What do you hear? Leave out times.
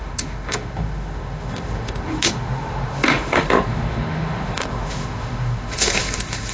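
Screwdriver working the print-head mounting screws of an Epson LQ-2190 dot matrix printer: scattered small metallic clicks and taps.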